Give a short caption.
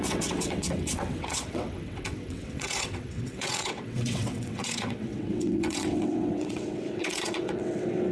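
Ratchet of a wrench clicking in quick irregular runs as a bolt is tightened.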